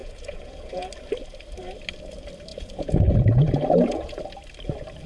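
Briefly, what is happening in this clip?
California sea lions calling underwater, heard through the water.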